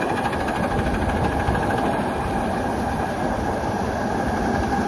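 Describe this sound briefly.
Miniature steam locomotive running steadily along its track, heard from just behind the boiler: a continuous rumble of wheels on rail and running gear with a steady tone over it.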